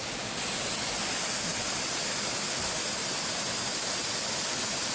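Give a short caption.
Waterfall pouring down a rock face: a steady, full rush of falling water.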